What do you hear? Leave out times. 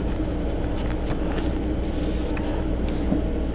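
Soft rustling and faint clicks of trading cards being handled, over a steady low hum.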